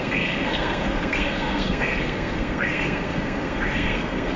Alghero Sassari, Italy - Early Morning, Room 207
Recorded out the window of room 207 at the Hotel San Francesco.